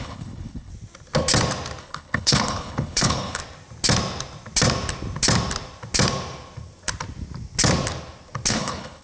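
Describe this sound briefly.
Ridgid 18-gauge pneumatic brad nailer firing nail after nail into a wooden beam.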